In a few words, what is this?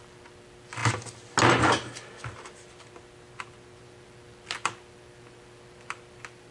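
paint scraping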